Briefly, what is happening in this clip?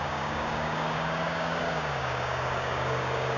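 A motor running steadily.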